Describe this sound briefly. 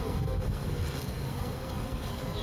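Honey bee swarm clustered on a pine branch, many bees buzzing in a steady hum. Now and then single bees fly close past, their buzz swelling and wavering in pitch.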